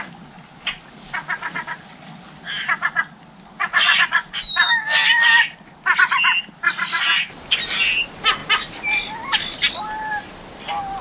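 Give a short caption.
Great blue herons giving a rapid run of harsh, rasping squawks, many calls close together.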